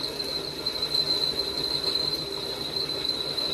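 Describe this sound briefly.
Drill press running, its bit cutting into the steel shaft of an old jackhammer chisel, with a steady high whine over a low motor hum.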